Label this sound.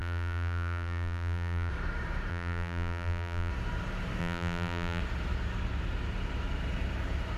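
bus engine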